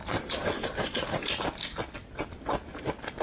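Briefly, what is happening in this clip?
Close-miked chewing of food: wet smacking and crunching mouth sounds in an irregular run of short clicks.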